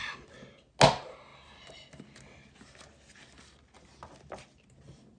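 Pages of a hardcover book being handled and turned. A short papery rustle comes at the start, then a sharp tap about half a second in, then faint rustling and small clicks of paper.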